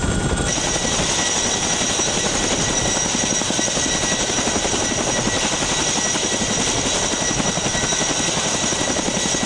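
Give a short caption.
Helicopter noise: turbine and rotor sound with several steady high whines.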